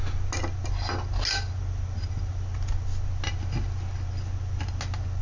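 A few light clicks and taps of a trading card being set into a clear plastic card stand on the table, over a steady low hum.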